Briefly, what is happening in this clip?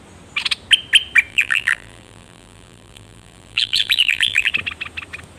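Bulbul (nok dok taeng) singing three bursts of quick chattering notes.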